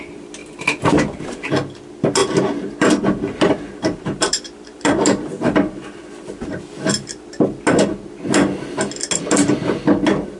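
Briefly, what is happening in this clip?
Adjustable wrench clicking and clinking on the metal nut of a copper water supply line as it is worked loose, in quick irregular taps of metal on metal.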